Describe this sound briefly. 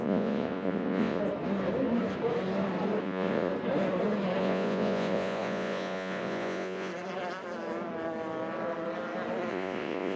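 Several Formula 350 racing hydroplanes' 350 cc two-stroke outboard engines running at high revs. Several engine notes overlap and their pitch shifts up and down as the boats pass and round the turn buoys.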